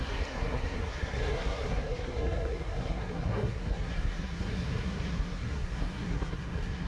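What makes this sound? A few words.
motorcycle engine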